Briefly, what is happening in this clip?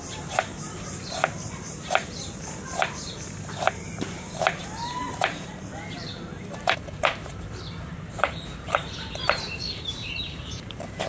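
Kitchen knife slicing through a red onion and knocking down onto a plastic cutting board.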